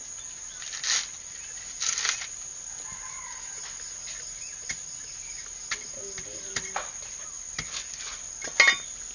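Dry coconut husk being torn and stripped by hand, the fibres ripping in two short scratchy bursts early on, followed by a few sharp clicks as husk pieces snap and are cut.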